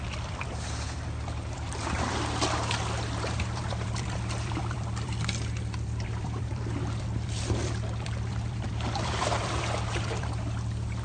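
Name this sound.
water on rocks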